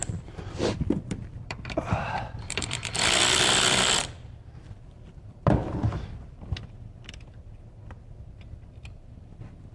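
Ryobi cordless drill being readied: a quick run of ratcheting clicks, then the drill runs for about a second, followed by a single sharp knock.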